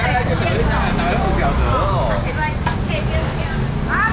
Ln., Sanmin Rd., Changhua City - in the traditional market
Walking in the traditional market